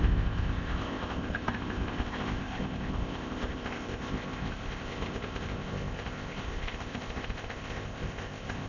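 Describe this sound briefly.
Kubota DC-70 rice combine harvester running while it cuts and threshes standing rice: a steady low engine drone with a dense mechanical clatter over it.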